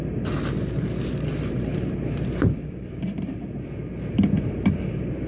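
Toyota Land Cruiser engine idling steadily while it warms up, heard from inside the cabin. A rustle comes about half a second in, a sharp knock about two and a half seconds in, and two lighter clicks near the end.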